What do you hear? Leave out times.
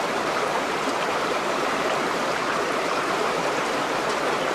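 Shallow river running over a rocky bed, a steady rushing and burbling of water.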